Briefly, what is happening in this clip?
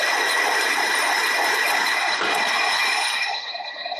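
Monarch engine lathe running under power on a single-point threading pass, with a steady gear whine and fast rhythmic machine clatter.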